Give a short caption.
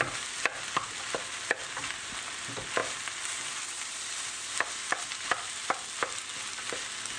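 Ham fried rice sizzling in a hot skillet while a wooden spatula stirs and breaks it up, with a steady frying hiss and frequent irregular scrapes and taps of the spatula against the pan.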